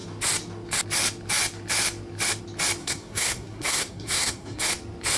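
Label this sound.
spray paint can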